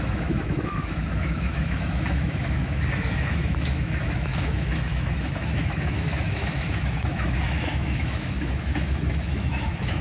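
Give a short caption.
Finger Lakes Railway diesel freight train passing: the locomotives' engines give way to the steady low rumble of freight cars rolling over the rails.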